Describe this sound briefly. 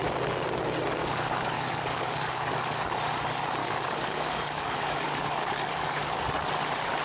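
Vehicle engine running steadily while riding along a road.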